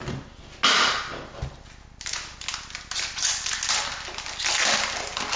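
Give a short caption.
Hockey card pack wrapper being torn open and crumpled by hand.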